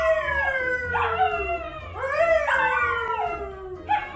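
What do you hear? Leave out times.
Two dogs, a yellow Labrador and a brown poodle, howling together with a man howling along.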